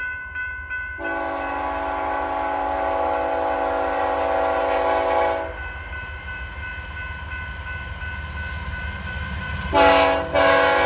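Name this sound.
train horn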